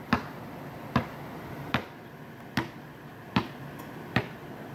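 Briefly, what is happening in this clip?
A backing track's sparse beat.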